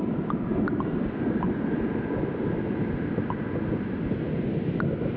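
Steady, dense rumbling noise like wind or a distant engine, with faint thin high tones and a few scattered light clicks. It is an ambient sound layer of the dance piece's soundtrack, swelling in just before and holding level.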